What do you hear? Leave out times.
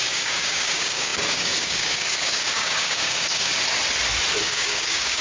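Steady rush of water falling and splashing inside a concrete drain tunnel.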